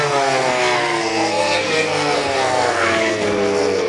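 Racing motorcycle engines at high revs, several bikes overlapping, their pitch repeatedly rising and falling as they accelerate and shift around the circuit.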